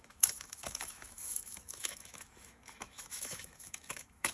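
Plastic binder pockets and divider pages of a ring-bound budget binder being handled and flipped, crinkling and rustling, with a string of sharp clicks, the loudest about half a second in.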